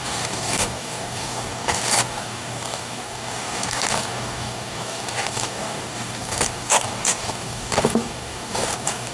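Scattered light clicks and taps as a small metal electroluminescent dash-light power pack is handled and turned over by hand, with a cluster of clicks near the end, over a faint steady low hum.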